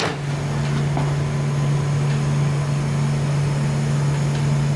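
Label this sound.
foundry tongs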